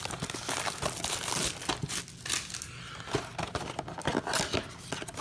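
Packaging being torn open by hand: the plastic wrap on a cardboard trading-card blaster box crinkles and tears, and the box's cardboard flap is pried open. It is a run of crackles and rustles with a sharper snap about four seconds in.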